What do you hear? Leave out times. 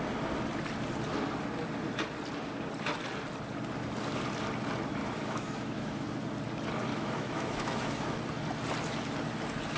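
A boat engine droning steadily over wind and water noise.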